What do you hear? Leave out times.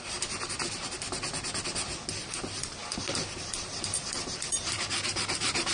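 Coloured pencil shading on paper in rapid back-and-forth strokes, laying down an even sheen of colour.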